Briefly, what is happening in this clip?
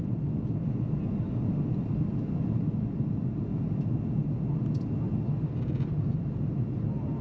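Steady low cabin noise of an airliner in flight, the constant rumble of engines and airflow heard from a window seat.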